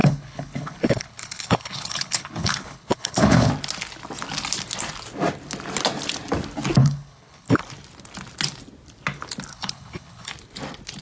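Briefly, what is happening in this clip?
Hands kneading and squeezing a large mass of mixed slimes, including foam-bead and sprinkle slime: irregular wet crackling, crunching and squishing.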